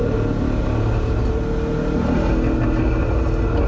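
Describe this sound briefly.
Side-by-side UTV engine running steadily under way on a dirt trail, with a heavy low rumble.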